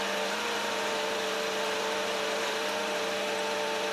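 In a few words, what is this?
crane hydraulics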